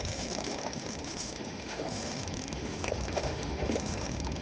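Hooked trout splashing at the surface several times as it is reeled toward the landing net, the last splash the loudest, over the steady whirr of a spinning reel being cranked.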